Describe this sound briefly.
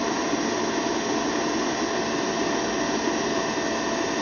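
Kenwood stand mixer's motor running with its wire balloon whisk, whipping cream, cream cheese and sugar in a steel bowl.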